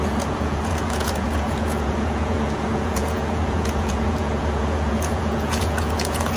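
Steady background hiss and low hum, with faint scattered crinkles and ticks from plastic-wrapped makeup brushes being handled.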